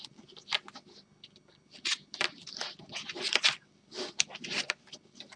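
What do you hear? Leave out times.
Small cardboard oracle cards being slid across a table, gathered by hand and squared into a stack: a run of short, irregular papery scrapes and taps.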